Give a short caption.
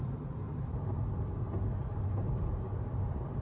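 Car driving at highway speed, heard from inside the cabin: a steady rumble of engine and tyres on the road.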